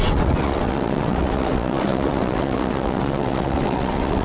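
Steady rush of a fast-flowing river, with wind buffeting the microphone. A brief scratchy noise comes right at the start.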